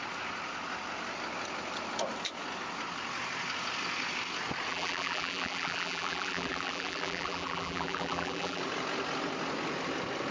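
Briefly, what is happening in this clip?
Light clicks and key rattles.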